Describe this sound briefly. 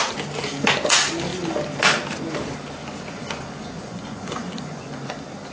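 Sharp, irregular clicks and taps of an HP 15-ay007nl notebook's plastic chassis being fitted back together.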